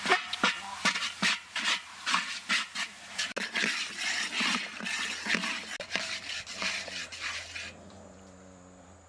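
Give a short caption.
Meat sizzling and being stirred in a large metal wok.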